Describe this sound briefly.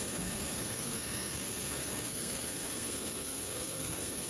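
A PP tray vacuum forming machine's air system gives a loud, steady hiss of rushing air.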